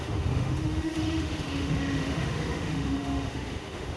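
Steady low rumble with a faint hum over it, under the soft rustle of cotton suit fabric being unfolded and handled.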